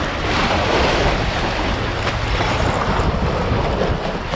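Sea waves washing against the rocks and concrete tetrapods of a jetty, with wind buffeting the microphone.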